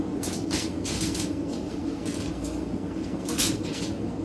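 Soft, irregular swishes of a pastry brush spreading olive oil over mango slices and corn on a foil-lined sheet pan, over a steady low hum.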